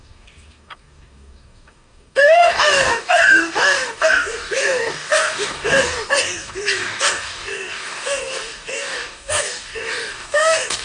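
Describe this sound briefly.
Several young women laughing in quick repeated bursts of high-pitched 'ha-ha' syllables.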